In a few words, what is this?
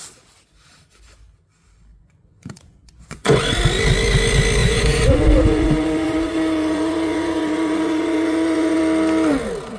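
generator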